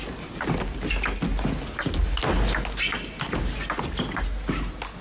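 Table tennis rally: the celluloid ball clicking off the rubber-covered bats and bouncing on the table in a quick, uneven series of sharp ticks.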